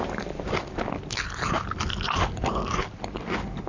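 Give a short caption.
Juicy apple pieces being chewed close to the microphone: crisp crunches and wet mouth sounds come in irregular bouts, with a few sharper cracks.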